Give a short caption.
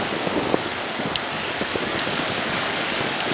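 Steady surf breaking on a sandy beach, with wind gusting across the microphone.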